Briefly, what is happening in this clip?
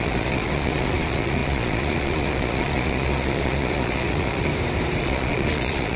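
Diesel passenger train standing at the platform with its engine idling: a steady low drone.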